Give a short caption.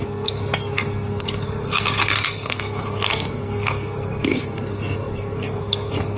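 Mouth-close crunching of a crisp white kerupuk cracker being bitten and chewed.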